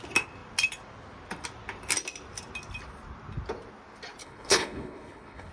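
Metal clinks and knocks from semi-truck air-line gladhands and line fittings being unhooked from the trailer and handled: a string of sharp, irregular clicks, with the heaviest knock about four and a half seconds in.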